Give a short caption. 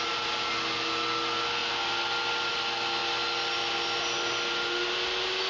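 Benchtop table saw running together with a shop vacuum on its dust port while a Western hemlock board is ripped into strips.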